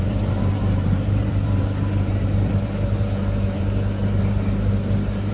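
Steady low hum with an even hiss over it, from the pumps and filtration of the shop's coral tanks running.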